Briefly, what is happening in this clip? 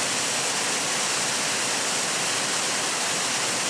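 A waterfall pouring down a rock chute into a rocky pool: a loud, steady rush of falling water.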